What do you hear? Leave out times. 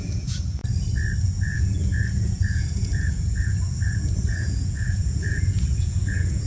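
Swamp-woods wildlife ambience.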